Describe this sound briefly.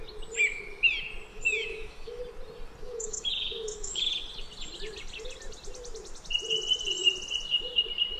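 Several songbirds chirping and singing, with overlapping short calls, quick trills and rapid note series. A fainter low wavering sound runs underneath.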